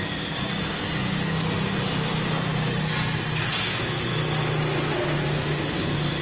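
Steady low mechanical hum over background noise, with two brief clicks about three seconds in.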